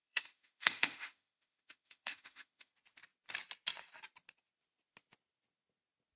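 Plastic clicks and snaps of a disc being pressed off the centre hub of a plastic DVD case and lifted out, the loudest snaps about half a second in, then a patter of lighter clicks.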